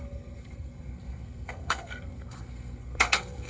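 Three light clicks and knocks as polymer pistol magazines are lifted out of a plastic gun case and set down on a table, the sharpest about two and a half seconds in.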